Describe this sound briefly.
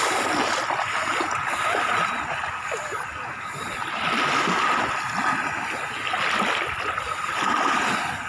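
Small sea waves lapping and washing up on a sandy shore, swelling louder a few times.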